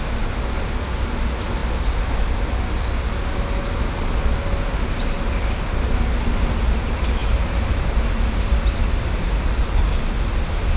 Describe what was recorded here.
Train traveling through, Sony PCM D50 + Soundman OKM II